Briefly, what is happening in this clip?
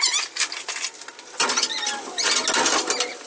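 Irregular knocks, clatter and short squeaks of wooden boards being shifted and handled.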